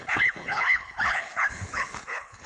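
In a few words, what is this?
dog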